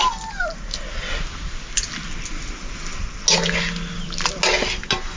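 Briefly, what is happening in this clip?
People eating a meal of rice and curry: scattered clicks and wet, liquid sounds.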